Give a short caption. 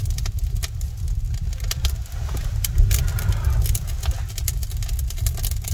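Small wood fire crackling in a stone fireplace: scattered sharp pops and ticks over a steady low rumble, with a few brief rustling hisses.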